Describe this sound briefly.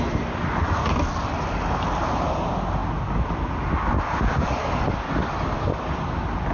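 Road noise in a moving car: a steady rumble of tyres and engine.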